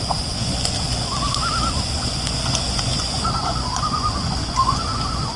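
Loons calling in the distance, with faint wavering calls repeated several times, over the occasional crackle and snap of a wood campfire.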